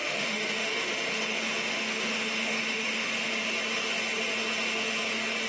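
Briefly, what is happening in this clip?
Countertop glass-jar blender running steadily, pureeing chili peppers into a watery garlic mix.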